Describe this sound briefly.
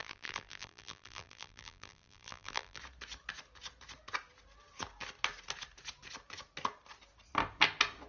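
Small Lenormand deck shuffled by hand.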